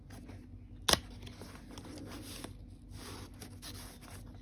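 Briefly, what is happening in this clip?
Paper pages of a thick handmade journal being turned and handled: faint rustling and crinkling, with a few sharp paper snaps or taps.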